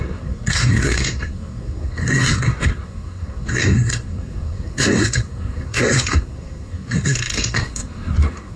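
Correction tape dispenser drawn across paper in about six short scraping strokes, roughly one a second, laying tape over printed lines, followed by a few faint taps near the end.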